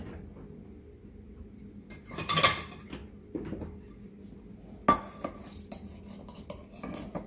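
Metal cake server scraping and clinking against a wire cooling rack as a slice of glazed cake is cut and worked loose. A louder scrape comes about two and a half seconds in and a sharp clink a couple of seconds later, among smaller taps.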